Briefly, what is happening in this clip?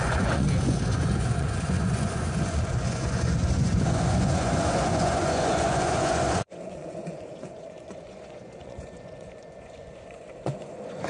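Skateboard wheels rolling over rough asphalt.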